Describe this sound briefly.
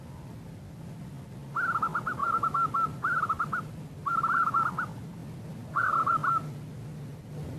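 Female zebra dove (perkutut betina) calling.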